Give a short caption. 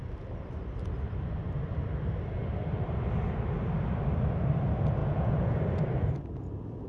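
Jet engine noise of a twin-engine airliner climbing away after takeoff, swelling louder.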